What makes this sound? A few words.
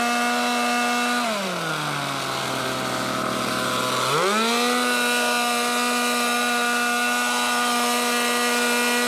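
power tool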